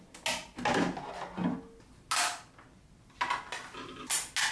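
A series of sharp plastic clicks and snaps, several in a row, from 3D-printed body parts being handled and pressed together.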